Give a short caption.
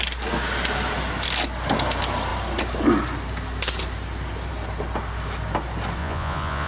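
Hand ratchet with a 13 mm socket on long extensions clicking in quick runs as a long bolt is unscrewed, with light metal clinks of the tool, over a steady low hum.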